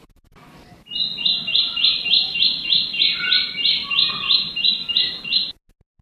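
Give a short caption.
Birdsong.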